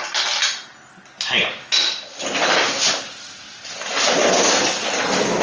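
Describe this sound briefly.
Loose steel mounting hardware, bolts, nuts and small brackets, clinking together in the hand and against the aluminium skid plate as it is sorted, in a run of irregular clicks and rattles.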